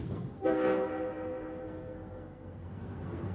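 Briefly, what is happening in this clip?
A train passing close by.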